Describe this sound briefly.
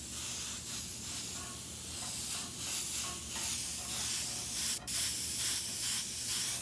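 Airbrush spraying green paint.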